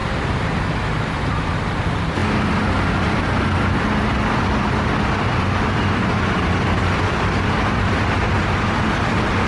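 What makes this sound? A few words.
road traffic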